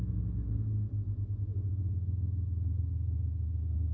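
Mitsubishi Galant's 2.5-litre V6 with a Remus aftermarket exhaust idling steadily, a low rumble heard from inside the cabin.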